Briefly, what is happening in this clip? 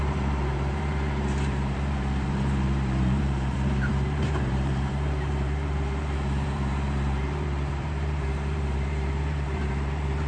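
Steady diesel engine sound, the simulated engine of an RC compact track loader, shifting slightly in pitch a couple of times.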